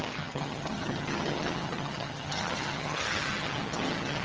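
Inline roller hockey play: repeated sharp stick hits and thuds against the rink boards over a steady noisy rumble of skates on the rink floor, echoing in a large hall.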